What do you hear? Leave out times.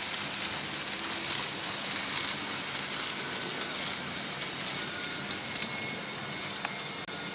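Several Märklin H0 model trains running on vintage metal M-track.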